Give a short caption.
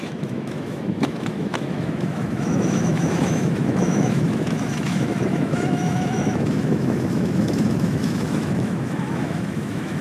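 Skis scraping and chattering over hard-packed snow during a fast downhill run, with wind buffeting the microphone.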